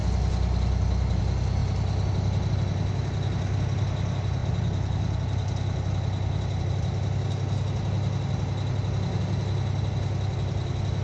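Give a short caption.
Heavy truck's diesel engine running at highway speed, heard from inside the cab.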